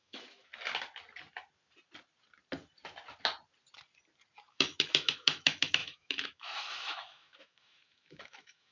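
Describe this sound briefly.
Small hard-plastic miniature toy pieces clicking and tapping as they are handled and set down, with two quick runs of rapid clicks and a few short rubbing rustles.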